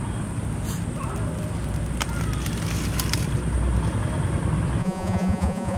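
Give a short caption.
Dry twigs and leaves being snapped and handled beside a small wood fire in a clay stove.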